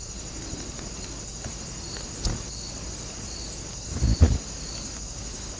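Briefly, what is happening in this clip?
Outdoor woodland ambience picked up by a trail camera.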